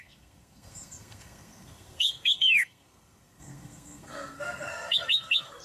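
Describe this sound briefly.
Red-whiskered bulbul chirping.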